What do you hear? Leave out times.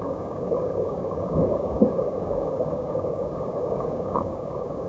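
Underwater sound of an underwater hockey game, muffled through a camera's waterproof housing: a dull, steady wash of water noise from swimmers and fins, with scattered knocks and thumps.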